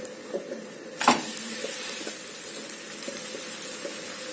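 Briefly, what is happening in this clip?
Pancake batter sizzling in an oiled frying pan.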